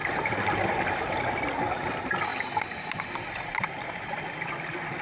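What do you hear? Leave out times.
Muffled underwater ambience picked up through a diving camera's waterproof housing.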